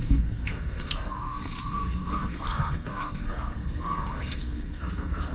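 Crickets chirping steadily in the night background, with a few faint clicks from eating by hand off a plate.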